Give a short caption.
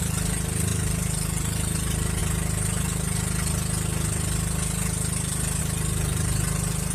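Engine of a motorized outrigger fishing boat (bangka) running steadily as the boat cruises out to sea, a constant low drone.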